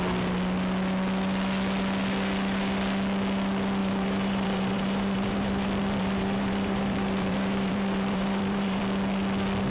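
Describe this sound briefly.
Ultralight trike's engine and propeller running steadily, very loud and close on the microphone, with one unchanging pitch throughout.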